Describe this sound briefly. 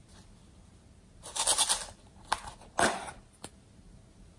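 Small plastic beads, sequins and glitter being poured and sprinkled onto slime in a glass dish.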